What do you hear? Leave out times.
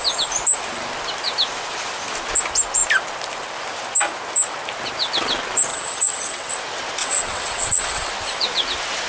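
Small songbirds calling: many short, high chips scattered throughout, with brief runs of quick twittering notes here and there, over a steady background hiss.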